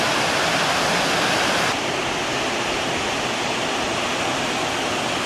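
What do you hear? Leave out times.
Awamata Falls, a waterfall cascading down a sloping rock face into a pool, rushing steadily.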